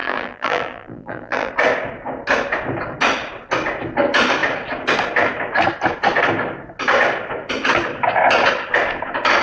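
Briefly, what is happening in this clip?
Thin sheet-steel drum of a twin-bag dust collector rattling and knocking as it is worked by hand onto the collector's frame: a run of irregular short metallic clatters.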